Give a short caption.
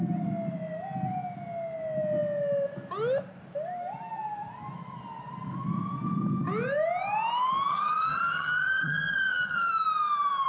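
Sirens of several arriving emergency vehicles sounding together: long wails rising and falling, mixed with short quick yelps, over a low rumble for most of the time.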